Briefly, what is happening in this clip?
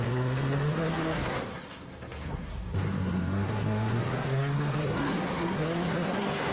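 Off-road rock crawler engines revving in repeated bursts, the pitch rising and falling as the rigs work their way over rock ledges.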